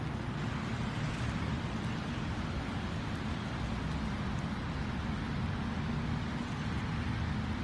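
Steady outdoor background: a low rumble with a faint hiss over it, from wind and distant traffic.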